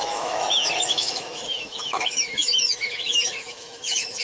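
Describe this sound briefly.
Many small birds chirping busily and without a break, over a faint steady hum.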